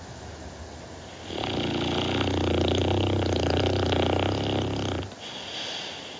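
Dogue de Bordeaux (French mastiff) snoring in its sleep: one long snore starts about one and a half seconds in, lasts some three and a half seconds and stops sharply, followed by a fainter breath.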